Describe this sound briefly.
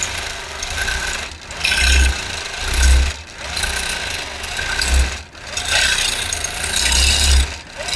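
Longarm quilting machine stitching as the machine head is guided freehand across the quilt.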